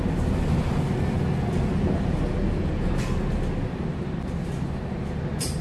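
Inside a MAN NL323F diesel city bus under way: steady engine drone and road noise, easing slightly over the last couple of seconds. Two brief hisses, about three seconds in and near the end.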